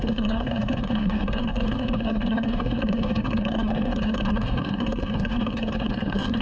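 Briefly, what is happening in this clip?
7¼ inch gauge miniature locomotive running steadily along the track, a continuous even drone with no change in pace.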